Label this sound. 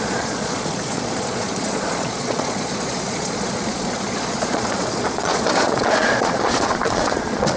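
footsteps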